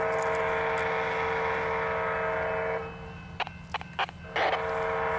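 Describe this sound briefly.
Canadian Pacific diesel freight locomotive's air horn, a multi-note chord, sounding eight blasts as the train approaches. The last four go long, long, short, long: the grade-crossing signal. A steady low rumble runs underneath.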